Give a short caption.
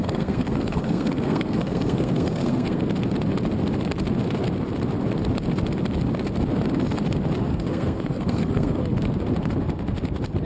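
Wind buffeting the action camera's microphone: a loud, steady, rumbling rush with a fast flutter running through it.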